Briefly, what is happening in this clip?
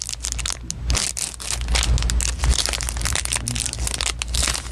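Foil trading-card booster pack wrapper crinkling and tearing in the hands, with rapid irregular crackles as the cards are pulled out and handled.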